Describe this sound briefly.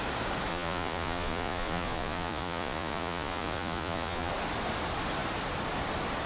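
Wind blowing through woodland trees and undergrowth: a steady rushing noise that swells slightly.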